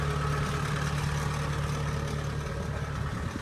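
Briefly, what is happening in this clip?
Kubota combine harvester's diesel engine running steadily at idle, heard up close.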